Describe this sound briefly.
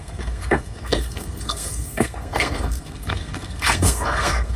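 Close-miked chewing and mouth smacks of a person eating seafood, with irregular soft wet clicks.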